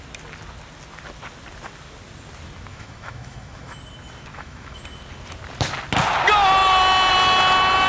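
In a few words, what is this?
horn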